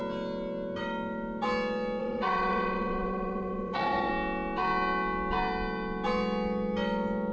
pintsch, church, bells
At the St. Maximilin Church of Pintsch.
The 3oclock bells on a hot, mellow windy summer day.
Pintsch, Kirche, Glocken
Bei der St. Maximilian-Kirche in Pintsch. Die 3-Uhr-Glocken an einem heißen, milden windigen Sommertag.
Pintsch, église, cloches
À l’église Saint-Maximin de Pintsch. Le carillon de 15h00 un doux soir d’été chaud mais venteux.
Kiischpelt, Luxembourg, 11 July 2011